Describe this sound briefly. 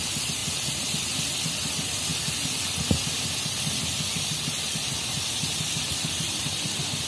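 A sel roti ring, a rice-flour batter ring, deep-frying in hot refined oil in a wok: a steady sizzle, with a few sharp pops.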